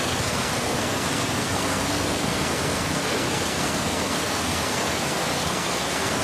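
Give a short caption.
Fast, shallow river rushing over rocks: a steady wash of water noise that holds even throughout.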